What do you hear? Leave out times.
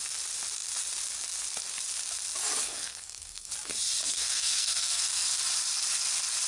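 Ribeye steak sizzling steadily as it sears on a flat steel griddle plate.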